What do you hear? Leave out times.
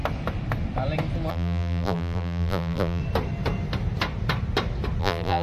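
Knuckles rapping on the steel door panels of a Honda Mobilio.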